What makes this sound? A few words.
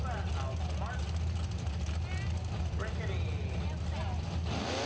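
drag race car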